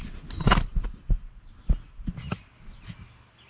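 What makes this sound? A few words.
camera handling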